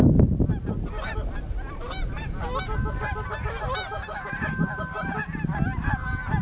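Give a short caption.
A flock of Canada geese honking, many calls overlapping, as the birds circle over the decoys.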